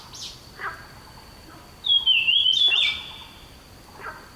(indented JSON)
{
  "title": "魚池鄉五城村三角崙, Taiwan - Bird and Frogs",
  "date": "2016-04-20 06:23:00",
  "description": "Bird sounds, Frogs chirping, Firefly habitat area\nZoom H2n MS+XY",
  "latitude": "23.93",
  "longitude": "120.90",
  "altitude": "764",
  "timezone": "Asia/Taipei"
}